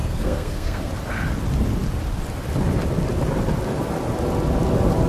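Rushing water of a swollen, muddy creek running high with snowmelt: a steady rush of noise with a heavy, uneven low rumble.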